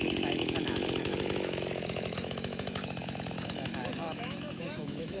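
Chainsaw engine running, faster and louder at first, then settling to a lower, steady idle about one and a half seconds in.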